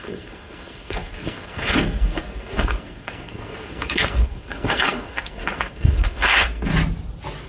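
Movement and handling noises: a handful of short rustles and bumps at irregular intervals as the camera is carried and moved around.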